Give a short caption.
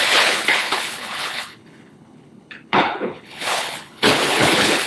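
Crumpled brown kraft packing paper rustling and crinkling as it is pulled out of a cardboard box, in stretches broken by a few short pauses. Now and then a knock or clink as glass jars are set down on a glass table.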